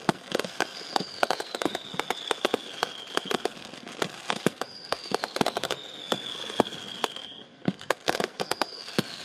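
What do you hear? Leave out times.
Fireworks display: a dense, continuous barrage of bangs and crackling from bursting aerial shells.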